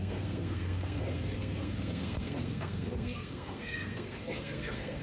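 Chopped aromatics and chili sizzling in hot oil in a wok while a spatula stirs them, with one sharp tap of the spatula on the pan about two seconds in. A low steady hum runs underneath.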